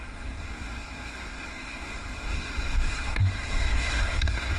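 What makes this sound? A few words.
river rapids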